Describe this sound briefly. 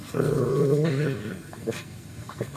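A small dog growling in three drawn-out bouts, low and rasping, while it noses at a bamboo frog trap, with a few short clicks between the growls.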